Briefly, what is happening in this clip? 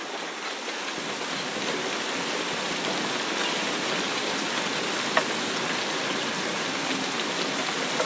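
Steady rain falling on a shallow puddle and wet grass, with occasional sharp taps of single drops.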